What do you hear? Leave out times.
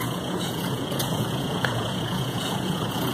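Scissors snipping painted egg-carton cardboard: a few faint, short cuts over a steady background hiss.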